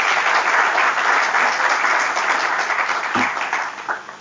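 Audience applauding at the end of a lecture. The clapping dies away near the end, with a single thump as it fades.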